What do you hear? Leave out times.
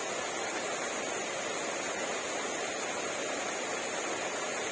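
Steady rain falling, an even hiss that holds the same level throughout with no thunder or breaks.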